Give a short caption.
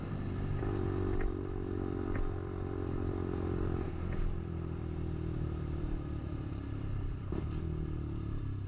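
Lexmoto LXR 125's single-cylinder 125cc engine through a Black Widow aftermarket exhaust. The engine note falls as the bike slows, with a few sharp knocks along the way. For the last two-thirds it settles into a steady, low, pulsing idle.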